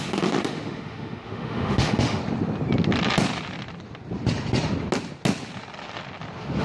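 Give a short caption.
Aerial fireworks display.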